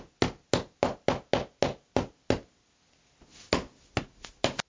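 Raw meat cutlets being pounded thin on the counter: a quick run of about nine knocks at three or four a second, a pause of about a second, then about five more blows in quick succession.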